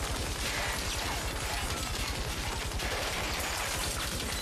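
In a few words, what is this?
gunfire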